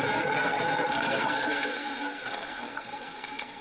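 A steady rush of water, likely underwater ambience, fading gradually to faint over the few seconds.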